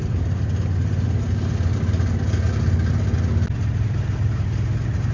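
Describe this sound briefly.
Golf cart running at a steady pace over grass and dirt, a continuous low drone.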